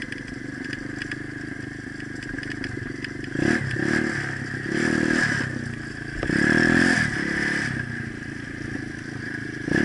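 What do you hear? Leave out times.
Pit bike engine heard from on board, revving up and dropping back again and again as the bike is ridden over rough dirt track.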